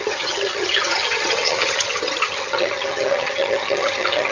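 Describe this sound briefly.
Water running steadily into an open toilet tank through its Fluidmaster 400A fill valve, a continuous hiss with small splashy crackles.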